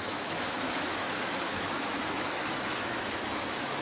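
O gauge model diesel train running on three-rail track: a steady rolling rumble of wheels and electric motor that grows slightly fainter toward the end.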